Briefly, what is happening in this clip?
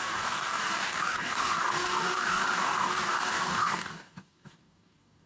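Electric hand mixer running, its twin beaters whipping chocolate brownie batter in a metal bowl.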